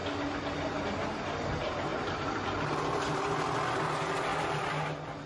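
Electric scrap-wire stripping machine running, its motor humming steadily. From about two and a half seconds in until just after five it grows louder and harsher, as a cable, here an armoured one, passes through the stripping blades.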